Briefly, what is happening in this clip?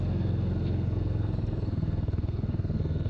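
Motorstar Z250R cafe racer's 250 cc engine running under way, its revs rising and falling several times as the throttle opens and closes.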